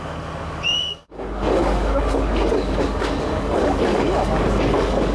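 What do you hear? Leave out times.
Udarata Menike passenger train at a station.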